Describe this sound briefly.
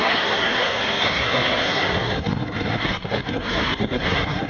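Hurricane-force storm wind buffeting the microphone over waves breaking on a lakeshore.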